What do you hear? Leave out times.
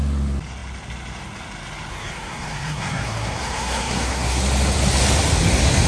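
4x4 vehicles driving through a deep, fast-flowing flooded ford: each engine runs with a low hum while the water rushes and sprays off the wheels.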